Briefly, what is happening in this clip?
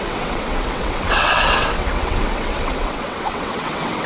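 Small mountain stream rushing steadily over rocks.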